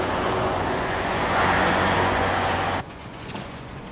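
Road traffic noise: a steady rush of passing vehicles that swells as one passes about two seconds in, then stops abruptly, leaving a much quieter street background.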